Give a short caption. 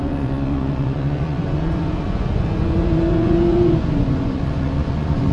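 Car engine at full throttle accelerating from a standstill: the revs climb.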